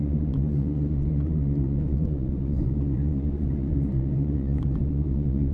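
Steady low rumble of a jet airliner's cabin in flight: engine and airflow noise, heard through the cabin window.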